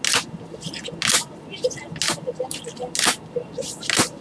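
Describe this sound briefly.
Rigid clear plastic trading-card holders clacking against each other as the cased cards in a hand-held stack are handled one by one.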